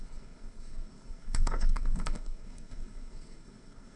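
Computer keyboard typing: a quick run of about half a dozen keystrokes midway through, with a couple of lighter taps just after, as a short word is typed.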